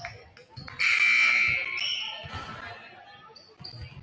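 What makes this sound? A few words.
basketball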